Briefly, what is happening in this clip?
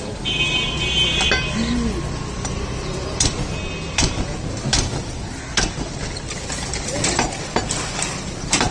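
Butcher chopping beef on a chopping block: about a dozen sharp, irregular knocks, sometimes two in quick succession, over steady market background noise.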